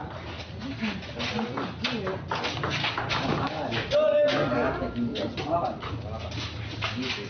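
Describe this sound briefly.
Table tennis rallies: the ball clicking off the paddles and the table again and again, mixed with people's voices and calls.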